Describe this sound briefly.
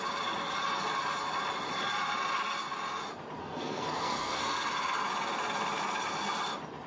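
Wood lathe running while a long-handled turning tool cuts a spinning wooden spindle: a steady scraping hiss over the machine's steady whine.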